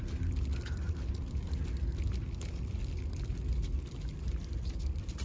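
Steady low rumble of wind and handling noise on a handheld camera microphone carried while walking, with faint light ticks scattered through it.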